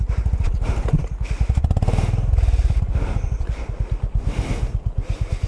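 Single-cylinder motorcycle engine running at low revs over a rocky off-road trail, its firing strokes making a steady throb that swells and eases as the throttle is worked. A short, sharp noise comes near the end.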